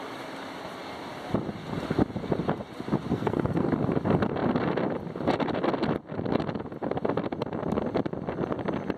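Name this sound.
wind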